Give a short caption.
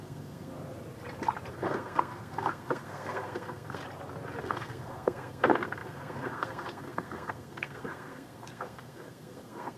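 Water splashing and sloshing in a plastic bucket.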